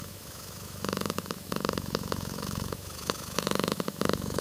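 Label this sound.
cat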